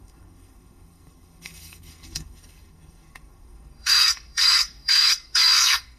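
Handheld key tool's frequency tester giving four short static-like buzzing bursts, about half a second apart, as a Land Rover/Jaguar remote key's button is pressed. Each burst marks the tester picking up the key's 434 MHz transmission.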